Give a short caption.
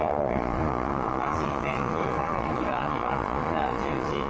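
Joetsu Shinkansen cabin noise: the steady rumble of the train running at speed on elevated track, heard from inside the passenger car, with faint voices in the car.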